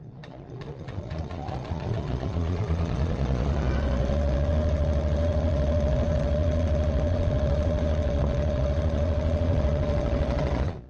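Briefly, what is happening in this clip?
Electric domestic sewing machine stitching a straight seam through layered fabric.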